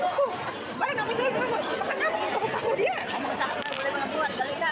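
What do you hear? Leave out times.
Chatter of several voices talking over one another, steady throughout.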